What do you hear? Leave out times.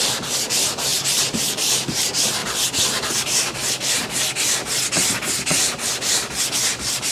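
Hand sanding block with 220-grit paper being run back and forth over body filler on the van's side body line, in rapid, even rasping strokes. It is shaping the filled dent.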